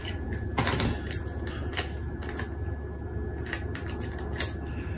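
Adhesive tape being handled and torn from a small roll: faint, scattered clicks and crinkles, about a dozen over several seconds.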